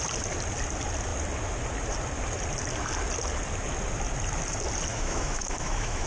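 Shallow mountain creek running over rocks, a steady rushing hiss with a low rumble beneath it and a few faint ticks.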